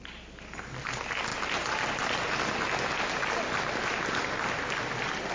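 Audience applauding, building up about half a second in and then going on steadily.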